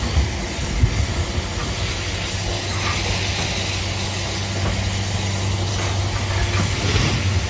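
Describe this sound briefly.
Narrow-gauge steam locomotive letting off a steady hiss of steam, with occasional sharp clicks and knocks.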